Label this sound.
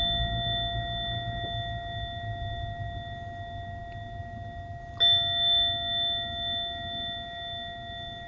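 chime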